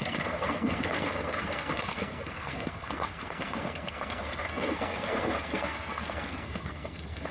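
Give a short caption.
Labrador and her puppies splashing and paddling through shallow water.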